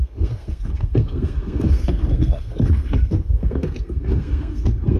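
Irregular hollow knocks and bumps, like footsteps on a wooden boardwalk, over a low rumble.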